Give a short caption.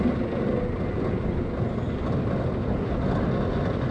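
Roller coaster train running along its track: a steady, loud rumble of wheels on rails.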